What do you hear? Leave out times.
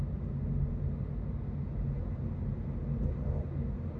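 Steady low rumble of road and engine noise inside a car's cabin while driving at highway speed, with a faint steady hum above it.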